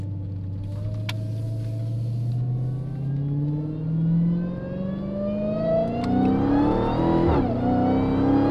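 Dodge Challenger SRT Hellcat's supercharged 6.2-litre Hemi V8 under hard acceleration, heard from inside the cabin. The engine note and supercharger whine rise steadily for about eight seconds, dip briefly at an upshift, then climb again. The whine is loud through a newly fitted Legmaker (LMI) intake.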